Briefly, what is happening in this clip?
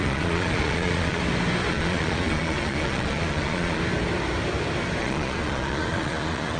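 Rail grinding train passing with its grinding stones working the rails, smoothing out irregularities in the track: a steady, loud grinding rush over a low diesel engine hum.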